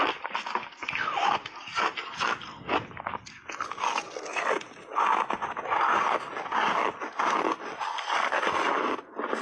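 Refrozen, reshaped ice dipped in passionfruit pulp being bitten and chewed close to a clip-on microphone: dense, irregular crunching, several crunches a second, with a couple of short pauses.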